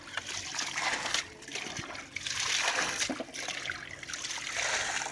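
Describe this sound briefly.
Water splashing and trickling as a plastic basket scoops fish out of a mesh net in shallow water.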